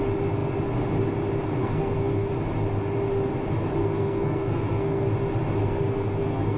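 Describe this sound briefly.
Tractor engine running steadily under load while pulling a ripper through the field: a loud, unbroken drone with a constant hum in it.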